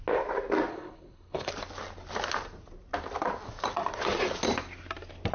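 Packaging rustling and crinkling in irregular bursts as hands rummage in an opened cardboard box, unpacking the parts of an IKEA Not floor lamp.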